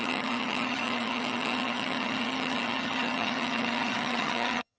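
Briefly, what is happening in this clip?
Electric mixer grinder running, grinding onion, garlic, ginger and green chillies into a masala paste: a loud steady motor whir with a steady hum.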